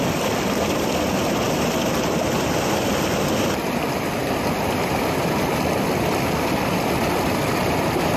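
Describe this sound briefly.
Shallow mountain river rushing over rocks and boulders: a steady rush of water that shifts a little in level and tone a few times.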